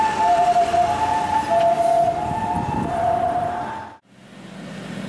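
Japanese ambulance siren giving its two-tone 'pee-po, pee-po' call, a higher and a lower tone alternating. It cuts off abruptly about three and a half seconds in, leaving a quieter low steady hum.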